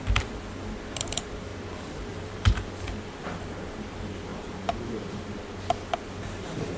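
Scattered clicks of a computer keyboard and mouse being used, a handful of separate taps one to two seconds apart with a quick run of three about half a second in, over a low steady hum.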